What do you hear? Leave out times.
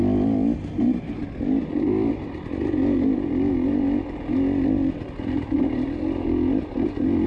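Off-road dirt bike engine revving up and down as the throttle is opened and closed over and over during the race, with a few sharp knocks from the bike over rough ground.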